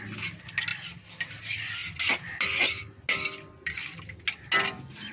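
Long-handled perforated metal ladle scraping and knocking against a large iron karahi while stirring sliced onions frying in ghee. Irregular scrapes with several sharp metallic clanks that ring briefly, the loudest about two and a half and four and a half seconds in.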